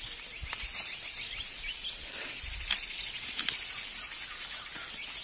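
Insects in the field and forest keep up a steady, high-pitched drone, with a few faint clicks over it.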